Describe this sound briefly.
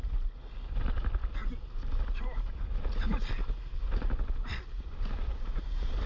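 Water rushing and splashing against a camera mounted low on a stand-up paddleboard riding a wave, with wind buffeting the microphone.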